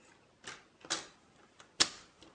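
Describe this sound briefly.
Handling of a Stampin' Up paper trimmer with a scoring blade as a card base is scored.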